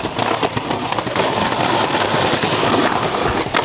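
Skateboard wheels rolling over concrete pavement: a steady rolling noise scattered with small clicks, and one sharp clack near the end.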